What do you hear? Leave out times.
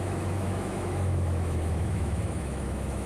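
Boat engine running steadily under way, a deep continuous drone with an even rush of water and wind over it, heard from on board.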